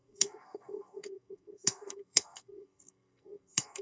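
Several sharp clicks and short scrapes of a mixing stick against a thin plastic cup, scraping out the last of the resin.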